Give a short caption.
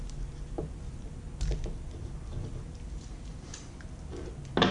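Handling noise as a webcam's USB cord is freed from its twist tie and uncoiled onto a cloth-covered table.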